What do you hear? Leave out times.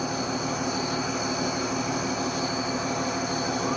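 Steady low drone of a vehicle engine idling at the roadside.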